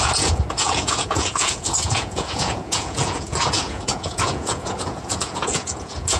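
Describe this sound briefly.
A mule's hooves stepping on gravelly, muddy ground as it walks about.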